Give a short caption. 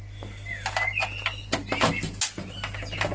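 Screwdriver working screws out of the plastic casing of a handheld Vax vacuum cleaner: scattered clicks, scrapes and knocks of the tool and the plastic housing on a glass tabletop.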